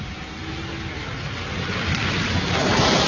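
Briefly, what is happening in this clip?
Outdoor background noise.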